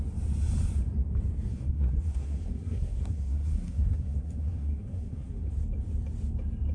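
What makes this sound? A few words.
car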